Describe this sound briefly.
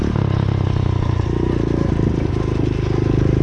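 Small dirt bike's engine accelerating through the gears.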